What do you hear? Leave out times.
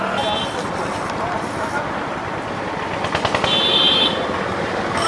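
A small engine running with a rapid, even knock.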